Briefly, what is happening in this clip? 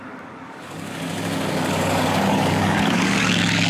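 Sports cars driving off past the listener one after another, engines revving as they accelerate.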